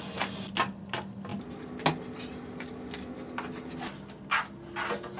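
Floor mopping on a tiled kitchen floor: scattered clicks, taps and short scrapes as the mop is worked and knocked against the tiles, over a low steady hum.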